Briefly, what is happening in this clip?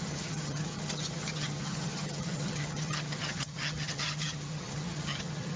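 Tomahawk and T-bone steaks sizzling on a grill grate over a flaming charcoal fire, a steady hiss with scattered crackles and pops. A steady low hum runs underneath.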